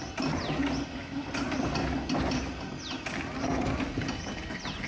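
Komatsu 48-volt DC electric forklift driving slowly over brick paving: a steady low hum from the drive motor and gears, with irregular rattles and knocks from the machine as it rolls.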